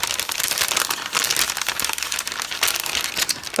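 Clear plastic packet crinkling as hands work inside it and pull things out, a dense run of sharp crackles throughout.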